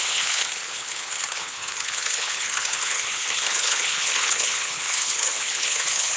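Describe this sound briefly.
N-gauge KATO model trains running on layout track: a steady high hiss of wheels on rails and small motors.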